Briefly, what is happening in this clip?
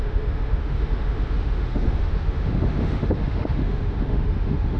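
Wind buffeting the microphone on the deck of a car ferry underway, over a steady low rumble from the ship.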